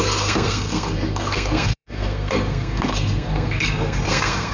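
A spoon stirring and scraping a thick, wet chana dal and jaggery filling in a metal pot, with scattered clicks of the spoon against the pot. The sound drops out briefly about two seconds in.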